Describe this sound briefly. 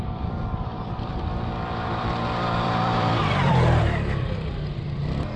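Quad bike engine running and revving as it is ridden over sand, its pitch rising and falling with the throttle.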